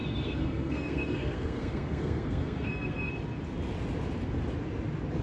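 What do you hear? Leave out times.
Freight train of loaded flat wagons rolling slowly, a steady low rumble of wheels on rail.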